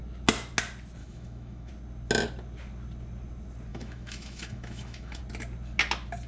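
Spice container handled while red pepper flakes are shaken into a pot: two sharp clicks about half a second in, a short rattle about two seconds in, and two more clicks near the end, over a steady low hum.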